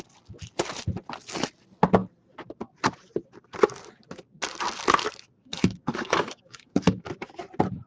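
Cardboard box of hockey cards being opened and its foil-wrapped packs crinkling as they are pulled out and stacked on a table: irregular bursts of rustling and crackling with short pauses.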